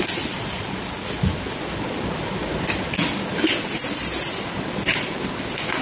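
A sheet of origami paper rustling and crinkling faintly as it is folded and pressed by hand, with a sharp tick about three seconds in.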